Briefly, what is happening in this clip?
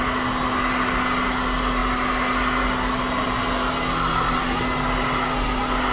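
Electric heat gun running steadily, blowing hot air across wet epoxy resin to draw out the white lacing of the waves: a constant rush of air with a low hum underneath.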